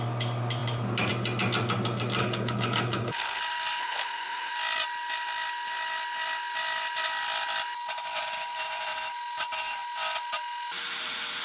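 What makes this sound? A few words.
wood lathe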